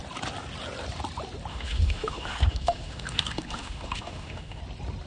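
Light trickling and dripping water: a scatter of small, irregular splashes and ticks over a faint low rumble.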